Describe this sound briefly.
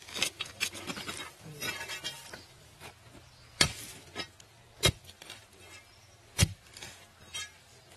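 A hoe chopping and scraping into dry, stony soil and leaf mulch.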